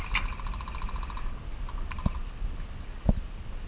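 Airsoft rifle firing a rapid full-auto burst: a fast, even rattle of shots that stops about one and a half seconds in. Two dull knocks follow later.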